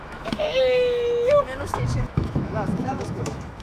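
A person's long, drawn-out shout at one steady pitch lasting about a second, followed by voices mixed with sharp clacks from a freestyle scooter on a concrete ramp.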